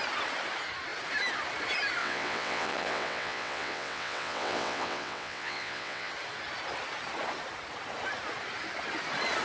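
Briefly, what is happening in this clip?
Small sea waves washing onto a beach.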